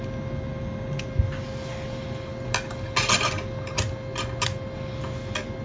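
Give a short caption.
Small, scattered clicks and taps of fingers and metal tweezers handling the opened Google Pixel 3.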